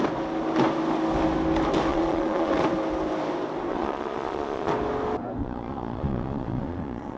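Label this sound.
outboard motor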